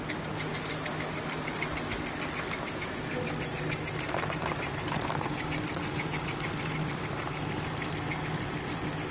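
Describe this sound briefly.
Snack-food production line machinery running: a steady mechanical hum with a constant low drone.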